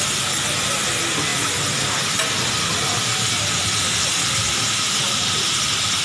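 Vegetables (shredded cabbage, then bean sprouts) sizzling on a hot teppanyaki steel griddle: a steady, even hiss that is strongest in the high range.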